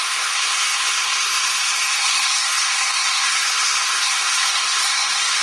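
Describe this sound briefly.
Corded jigsaw with a metal-cutting blade sawing through thin sheet steel: a steady, harsh mechanical rattle and buzz that starts suddenly and holds an even level without a break.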